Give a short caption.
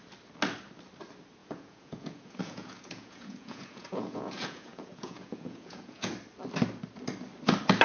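Cardboard box and clear plastic packaging being handled: scissors cutting, the box being slid out of its sleeve, with scattered knocks, scrapes and rustles.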